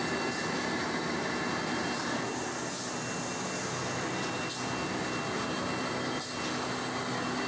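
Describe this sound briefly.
Automatic corrugated-board pasting machine running steadily: a continuous mechanical drone and hiss with a steady high whine, and scattered light ticks.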